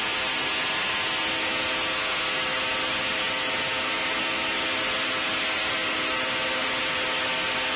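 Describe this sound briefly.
Challenger light-sport aircraft's liquid-cooled engine and propeller running at low power.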